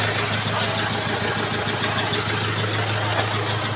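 A vehicle engine idling with a steady low hum under a constant noisy background.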